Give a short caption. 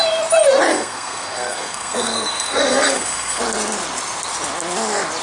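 Four-week-old Dalmatian puppies whining and yelping: several high cries that slide down in pitch.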